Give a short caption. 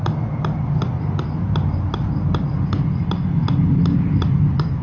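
Golf ball bouncing again and again on the steel head of an 8-pound sledgehammer: a steady, evenly spaced run of light clicks.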